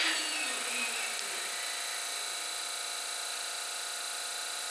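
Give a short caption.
Two JR West 223 series electric trains coupling: a knock.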